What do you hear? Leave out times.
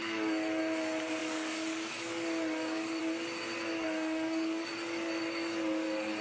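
Dirt Devil Power Max upright vacuum cleaner running on carpet, sucking up broken chips. It gives a steady motor whine over a constant rush of air, and the pitch wavers slightly as it is pushed back and forth.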